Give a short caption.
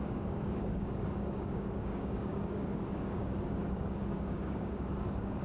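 Honda N-BOX Custom kei car's 660 cc turbocharged three-cylinder engine droning steadily with road and tyre noise, heard from inside the car while cruising at a constant speed on an expressway.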